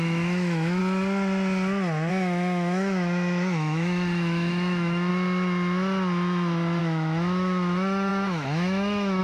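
Stihl two-stroke top-handle chainsaw cutting into a tulip poplar trunk, held at a steady high rev. Its pitch sags briefly a couple of times and drops deeply twice near the end before rising again.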